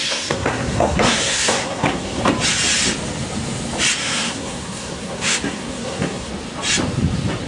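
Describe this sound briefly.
LMS Royal Scot class 4-6-0 steam locomotive 46115 Scots Guardsman moving slowly.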